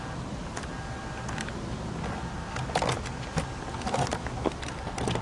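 Camera handling noise: irregular clicks and knocks, thickest in the middle, over a steady low rumble.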